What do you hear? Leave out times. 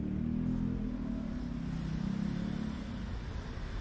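City street traffic: a steady wash of passing cars.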